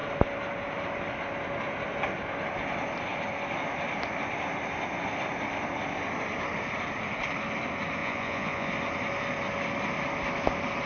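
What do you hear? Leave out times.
John Deere 1450 CWS combine harvester running while cutting maize, a steady mechanical drone of engine and threshing gear that grows gradually louder as it comes close.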